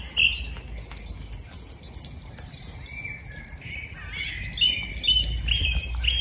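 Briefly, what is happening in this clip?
A songbird singing short phrases of clear notes, over a low rumble on the microphone and faint ticks of footsteps on the path.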